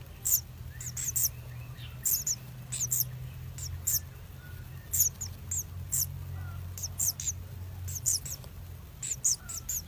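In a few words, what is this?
kingfisher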